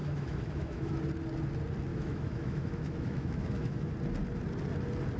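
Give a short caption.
Boeing 787-9's Rolls-Royce Trent 1000 turbofan engines heard from inside the cabin, spooling up to takeoff thrust.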